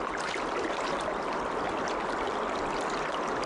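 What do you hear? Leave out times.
Fast-flowing river water rushing steadily, the river running high after rain.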